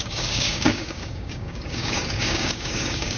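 Groceries being shifted around on a pickup's back seat: plastic wrap on packs of bottled water crinkling and rustling, with one sharp knock about a second in, over a steady low hum.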